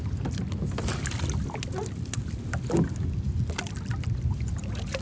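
Crab gillnet being hauled in by hand over the side of a small outrigger boat: water dripping and splashing off the net, with scattered light ticks and knocks over a steady low rumble.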